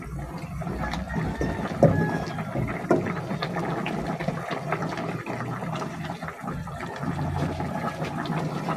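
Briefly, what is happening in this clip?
Catfish adobo bubbling at a boil in an open pot while a spatula stirs it, with several sharp knocks of the utensil against the pot.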